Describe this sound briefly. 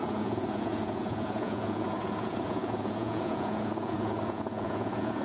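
Westland Sea King helicopter hovering, its rotor and turbine engines making a steady, loud drone with no break or change.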